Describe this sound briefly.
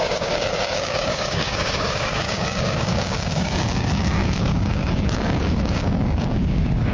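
Eurofighter Typhoon's twin EJ200 jet engines in afterburner as the jet flies past.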